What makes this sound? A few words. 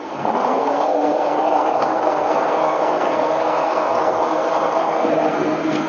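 blender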